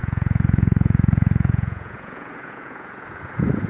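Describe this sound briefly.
Ventisol Wind Premium ceiling fan running with a steady airy whoosh.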